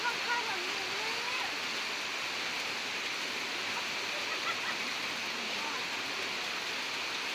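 Steady rush of heavy rain and water running across a paved street, with faint voices in the background.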